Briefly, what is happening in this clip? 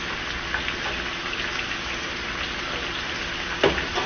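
Oil sizzling steadily as fish fries and vegetables cook in pans.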